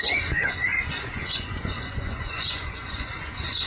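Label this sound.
bird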